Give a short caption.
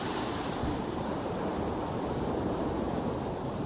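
Choppy sea surf washing and breaking against a rocky shore.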